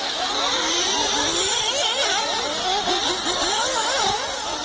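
Several 1/8-scale nitro RC buggies' small two-stroke glow engines revving up and down together, their high whines rising and falling and overlapping as the cars race the circuit.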